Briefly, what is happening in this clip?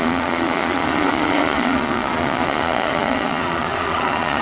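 Diesel engines of MAN HLF fire engines running as they pull out and drive past.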